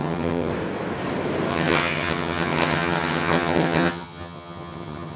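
Model railway train running on the track, its wheels and motor rattling, growing louder and then cutting off suddenly about three and a half seconds in.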